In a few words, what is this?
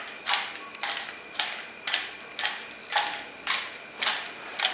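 rattling container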